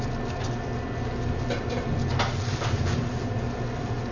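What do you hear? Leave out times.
Steady hum of a sandwich shop's equipment, with scattered clicks and knocks from food being handled and containers and lids being moved along the sandwich line.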